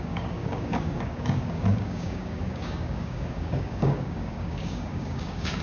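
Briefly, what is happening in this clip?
Scattered light clicks and knocks from a plastic bottle cap and a reed diffuser being handled on a wooden tabletop.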